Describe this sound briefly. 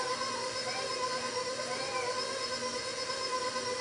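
Electric tilt-head stand mixer running steadily, its motor giving a constant whine as the beater turns through cookie dough in a steel bowl.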